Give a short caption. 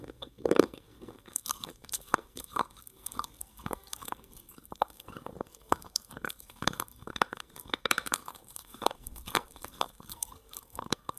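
Close-miked chewing of crispy fried food: irregular wet crunches and mouth clicks as the batter coating is bitten and chewed.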